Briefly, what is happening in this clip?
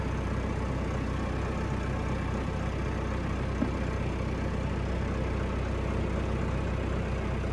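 A heavy vehicle engine running steadily.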